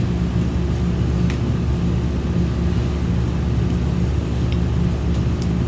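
A steady low mechanical hum, with a few faint clicks over it.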